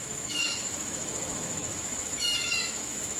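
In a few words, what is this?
crow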